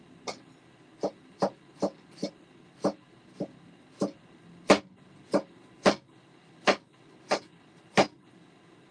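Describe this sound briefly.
Kitchen knife chopping vegetables on a cutting board.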